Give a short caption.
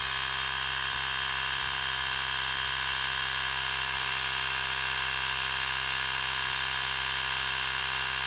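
Ryobi P737 18-volt cordless power inflator running steadily, its small compressor pumping air into a flat riding-mower tire through its hose. Its buzz holds without a break.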